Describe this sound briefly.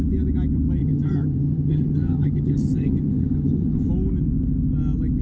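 Honda Civic's engine and tyre noise heard from inside the cabin while cruising at highway speed: a loud, steady low drone, with a voice at times over it.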